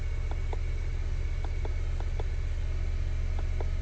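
Car engine idling at about 950 rpm, a steady low hum heard from inside the cabin, with a run of light clicks as the scan tool's down-arrow button is pressed over and over.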